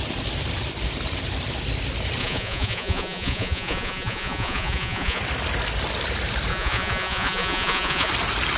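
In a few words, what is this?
waterfall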